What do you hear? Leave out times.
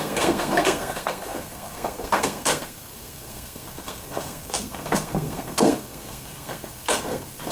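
Irregular taps, knocks and rustles of a stiff sheet of card or plastic being handled by hand, pressed flat on a surface and lifted.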